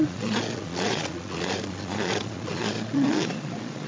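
A woman's short breathy exhalations, about two a second, after a hum that trails off at the start; a brief rising vocal sound comes near the end.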